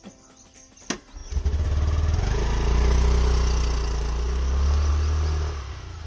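A click, then a small scooter engine, the Honda Activa 125's, starts about a second in and runs loudly, easing off near the end.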